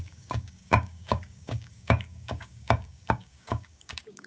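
Pestle pounding wet chutney paste with chopped onion in a stone mortar. Steady thuds about two and a half times a second, stopping shortly before the end.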